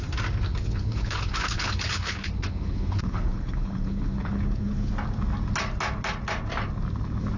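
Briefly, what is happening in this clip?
A spoon stirring and scraping in a small stainless steel saucepan of sauce on a camp stove.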